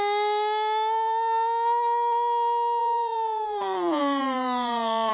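A single voice holding one long sustained vocal tone that rises slightly, then glides down about three and a half seconds in and carries on at a lower pitch.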